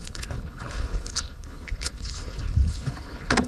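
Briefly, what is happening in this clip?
Wet gill net being pulled in and handled by hand, with scattered splashes and knocks of water and net, over a low wind rumble on the microphone.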